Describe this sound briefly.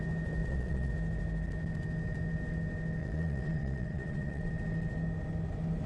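Helicopter in steady flight, heard from inside the cabin: a loud, even drone with a fast rotor pulse underneath and a steady high whine above it.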